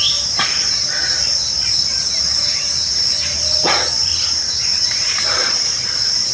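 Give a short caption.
Steady high-pitched drone of insects.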